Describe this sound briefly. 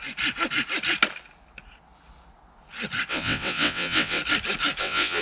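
Hand saw cutting firewood in quick back-and-forth strokes, in about six bouts with short pauses between.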